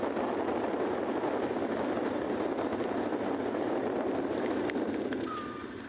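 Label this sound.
motorcycle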